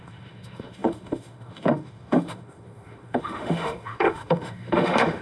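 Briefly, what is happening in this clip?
Long wooden boards being handled on a wooden tabletop: a string of sharp wood-on-wood knocks as they are set down and shifted, with short scrapes as they slide against each other.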